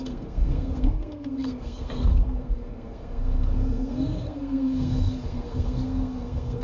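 Timber truck's hydraulic loading crane whining with the engine running, the pitch wavering and rising briefly as the crane is worked, over a low rumble with several dull thumps.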